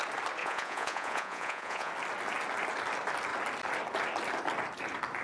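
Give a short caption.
An audience applauding at the close of a talk.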